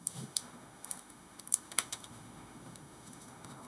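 Light, irregular clicks and taps of a small screwdriver pushing wires into place inside an opened compact camcorder's case. The clicks come thickest in the first two seconds and thin out after.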